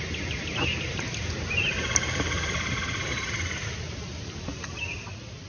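Songbirds singing in woodland: a run of short repeated notes, then a longer passage of rapidly repeated notes, over a steady low rumble of outdoor noise, with one sharp click about two seconds in.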